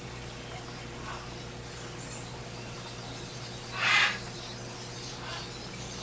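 Aquarium tank equipment running: a steady electrical hum with faint water sounds from the filtration. A short, loud rush of noise breaks in a little past halfway.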